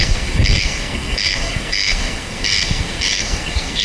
Soundscapes > Nature
CORNCRAKE and other night birds 2
corncrake and other night birds recorded with Zoom H1n
ambiance, ambient, birds, corncrake, field-recording, nature, spring